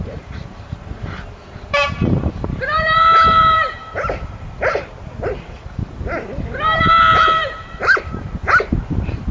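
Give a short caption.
A Belgian Malinois barking repeatedly at a decoy in a bite suit while it guards him.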